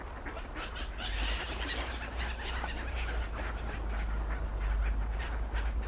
berlin, paul linke ufer - landwehrkanal, ducks and seagulls
someone feeds ducks and seagulls
Berlin, Germany, 1 January 2010, 13:40